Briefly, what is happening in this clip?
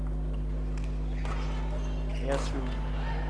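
Sports-hall ambience between games: a steady low electrical hum with distant voices and a few scattered short knocks and squeaks.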